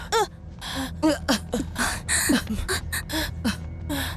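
A quick run of short gasps and sharp vocal cries from several people, about a dozen in a few seconds, some as breathy puffs and some as brief pitched shouts.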